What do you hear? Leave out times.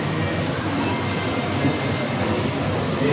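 Steady background noise, a low hum with hiss, with no distinct events.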